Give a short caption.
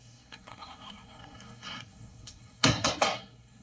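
A metal spoon used to skim dross off molten lead knocking against metal, with scraping between.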